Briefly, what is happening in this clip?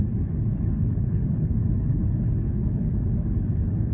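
Steady low rumble of jet airliner cabin noise in flight: engine and airflow noise heard from a window seat inside the cabin.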